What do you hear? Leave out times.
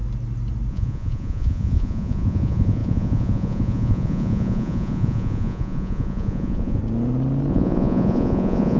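A V8 car engine running at steady revs, with a few abrupt cuts where clips are joined.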